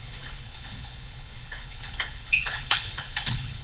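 Table tennis ball clicking off paddles and the table in a doubles rally, the hits coming quicker from about two seconds in, over a steady low rumble.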